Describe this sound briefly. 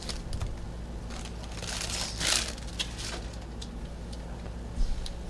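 Foil trading-card packs (2020 Panini Mosaic football hobby packs) torn open one after another, the wrappers crinkling, between sharp clicks and flicks of cardboard cards being handled and stacked.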